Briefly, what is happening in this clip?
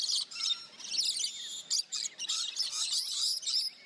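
Rainbow lorikeets screeching and chattering in a constant, rapid, shrill stream, the harsh calls of birds fighting.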